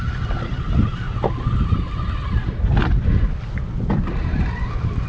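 Wind buffeting the microphone with a steady low rumble, over a faint whir as a spinning reel is cranked. A couple of sharp knocks about three and four seconds in, from the rod and reel being handled.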